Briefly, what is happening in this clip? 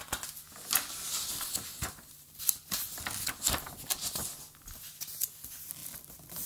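A page of a large hardcover art album being turned by hand.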